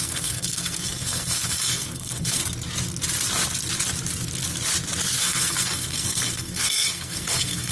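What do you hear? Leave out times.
Aluminium foil crinkling and crackling as it is pulled open by hand.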